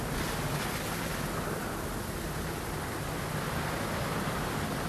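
Steady rushing of wind and sea surf, with a single sharp click near the end.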